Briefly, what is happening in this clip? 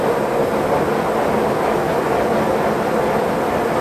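Grain-handling machinery running at a steady drone: the receiving pit and bucket elevator leg taking wheat unloaded from a gravity wagon, with the grain pouring out.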